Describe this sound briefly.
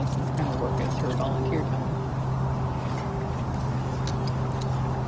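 A tiger eating meat from feeding tongs through a wire cage: scattered clicks and light knocks as it licks and takes the meat, over a steady low hum.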